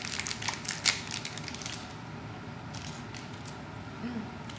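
Crinkly gum packaging being handled: a cluster of sharp crackles and clicks in the first second or so, then a few sparse ones about three seconds in and near the end.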